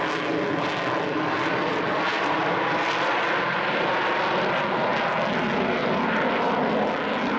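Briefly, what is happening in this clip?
US Navy EA-18G Growler's twin General Electric F414 turbofans running loud and continuous during a low, high-g display pass, the jet's tone sliding up and down as it manoeuvres.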